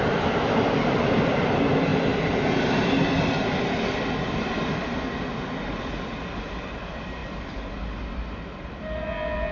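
Locomotive-hauled passenger coaches rolling past on the rails, the rumble fading as the last coach pulls away. A train horn starts to sound near the end.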